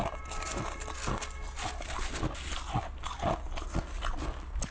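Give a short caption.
Close-miked chewing of hard freezer frost: a dense, continuous run of crisp icy crunches as mouthfuls are bitten and chewed.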